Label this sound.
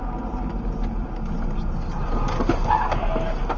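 car horn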